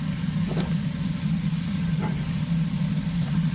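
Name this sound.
wok stir-fry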